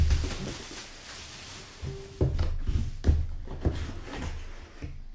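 A cardboard box being handled and opened on a table: rustling at first, then a brief squeak and several soft knocks of cardboard as the box is moved and its lid worked open.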